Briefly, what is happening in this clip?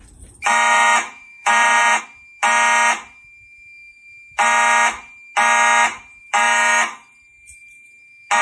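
Simplex fire alarm horns sounding the temporal code-3 evacuation pattern.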